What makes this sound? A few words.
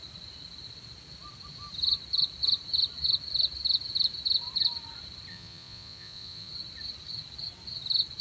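insect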